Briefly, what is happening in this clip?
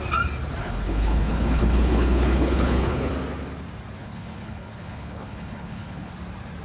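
Street traffic.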